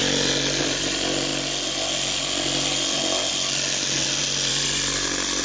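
Cordless reciprocating saw running steadily, its blade cutting through a wooden board.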